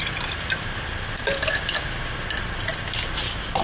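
Distilled water poured from a glass beaker into a plastic graduated cylinder: a faint, steady trickle with a few small ticks.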